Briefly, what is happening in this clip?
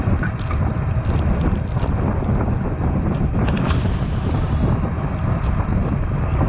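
Wind rushing and buffeting the microphone of a bicycle-mounted action camera at race speed: a steady loud rumble with a hiss, with scattered short clicks throughout.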